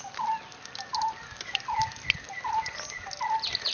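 A bird repeating a short falling call about twice a second, joined near the end by a quicker run of high falling chirps. Underneath is a faint crackle of pakoras frying in hot oil.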